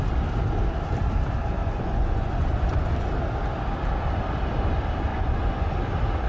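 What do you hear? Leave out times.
Dense, steady low rumble of a film battle soundtrack.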